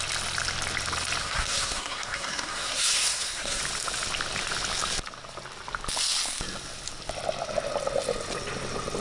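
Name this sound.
simmering curry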